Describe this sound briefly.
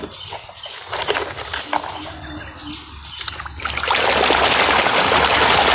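A plastic toy being dipped and swished in a basin of muddy water, with small splashes and drips.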